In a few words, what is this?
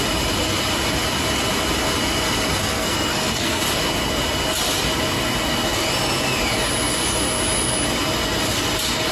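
CNC lathe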